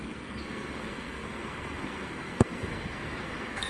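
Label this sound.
football kick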